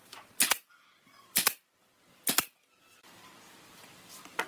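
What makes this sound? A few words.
knocks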